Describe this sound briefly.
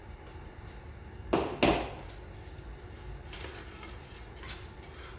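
Hobby-knife work on a thin wooden kit sheet on a cutting mat: scattered faint clicks and ticks as small parts are cut and freed.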